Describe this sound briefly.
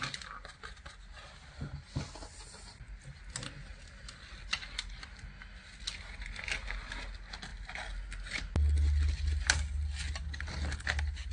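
Sticker paper's backing being peeled off the sheet with a toothpick, with crisp tearing and crinkling of paper and many small taps and clicks.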